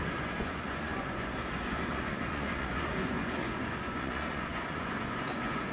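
Cylinder head resurfacing machine running steadily: a constant mechanical din with a faint steady whine.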